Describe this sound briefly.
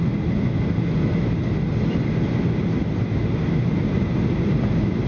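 Steady cabin noise inside a Ryanair Boeing 737-8200 on its descent to land: the low rush of airflow and its CFM LEAP-1B engines, with a thin steady whine above it.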